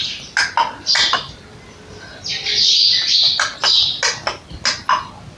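Indian ringneck parakeet chattering quietly: soft scratchy warbles mixed with short sharp clicks, with a pause of about a second near the middle.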